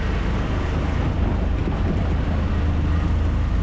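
Tuk-tuk moving at speed, heard from inside its open-sided passenger cabin: a steady low rumble of the vehicle on the road, with wind buffeting the microphone.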